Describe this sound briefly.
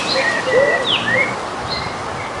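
Birds chirping and twittering faintly over a light outdoor hiss, with repeated lower cooing notes mixed in.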